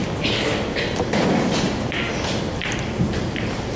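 A few soft taps and knocks in a large hall, with one heavier thud about one and a half seconds in.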